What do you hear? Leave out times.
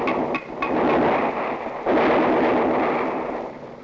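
Battle gunfire.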